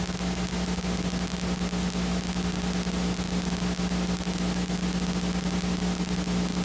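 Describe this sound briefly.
Steady hiss with a constant electrical hum and nothing else: the noise of a home-movie film transfer that carries no recorded sound.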